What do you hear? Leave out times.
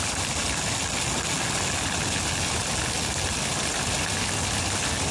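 Steady hiss of splash-pad fountain jets spraying, the water spattering onto wet pavement, over a low rumble.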